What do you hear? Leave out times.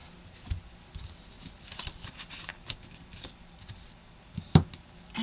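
Scattered small clicks, taps and knocks of a MISTI stamp-positioning tool and a clear acrylic stamp being handled: the hinged plastic lid closing and lifting, the stamp pressed, peeled off and set down.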